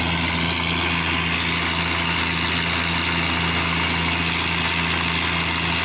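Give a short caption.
Oliver 880 tractor engine running steadily under load, driving a New Holland 357 grinder-mixer through the PTO as it grinds corn fine. A constant drone of engine and grinder with no change in speed.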